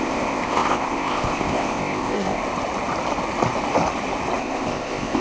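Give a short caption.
Creek water running steadily over the shallows, with small scattered splashes from a Labrador wading through it.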